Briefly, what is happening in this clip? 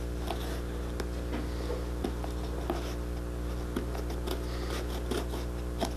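Sparse small clicks and taps from hand tools working the welt of a boot, over a steady low hum.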